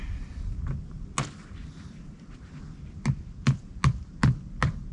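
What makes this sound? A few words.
knocking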